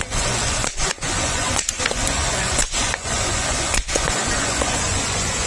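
The hard, woody shell of an unripe baobab fruit being knocked to crack it open: sharp knocks, mostly in pairs, about once a second.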